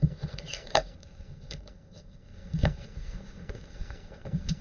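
2020-21 Panini Chronicles foil card packs rustling and tapping together as they are lifted out of their cardboard box and stacked, with a few sharp clicks.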